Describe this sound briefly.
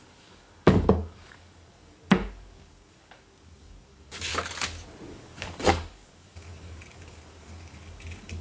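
Hands working at a tabletop.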